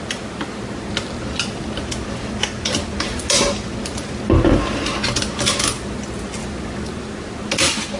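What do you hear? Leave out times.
Irregular clicks and taps of scissors working at the plastic cap and seal of a plastic disinfectant jug standing in a stainless steel sink.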